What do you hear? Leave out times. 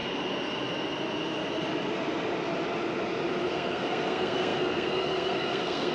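R160A-2 subway train's Alstom propulsion accelerating away from the platform.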